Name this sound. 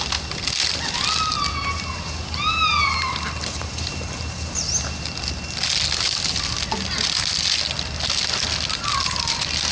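monkey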